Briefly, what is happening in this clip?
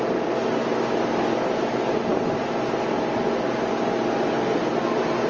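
Inter-island shuttle boat's engine running steadily under way, a constant drone mixed with a steady rushing noise.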